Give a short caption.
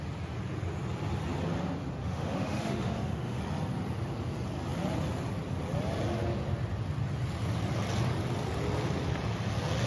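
Engines of several full-size demolition derby cars running and revving hard together, pitch repeatedly rising and falling, with occasional metal crunches as the cars ram each other.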